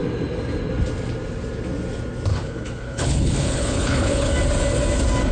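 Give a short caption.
Seoul Line 1 electric subway train slowing to a stop, its motors whining and shifting in pitch over a steady rumble.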